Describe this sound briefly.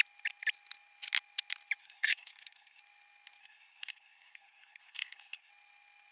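Handling noise of a metal amplifier chassis being gripped and turned over on a workbench.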